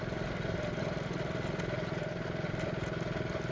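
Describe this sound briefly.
Quarter midget race car's small single-cylinder engine running at a steady, moderate speed, heard from on board the car.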